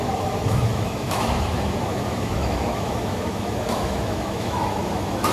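Badminton rally: sharp cracks of rackets striking the shuttlecock, three clear hits a second or two apart, over a steady hum.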